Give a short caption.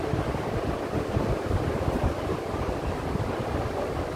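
Steady low rumbling background noise with no speech, with a few faint ticks.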